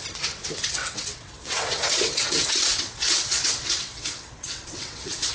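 Poodle whimpering and whining in short repeated cries, mixed with quick scratchy clicks, loudest one and a half to two and a half seconds in.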